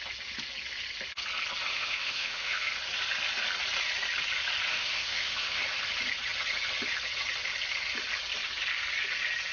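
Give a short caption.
Whole fish frying in hot oil in a wok, a steady loud sizzle.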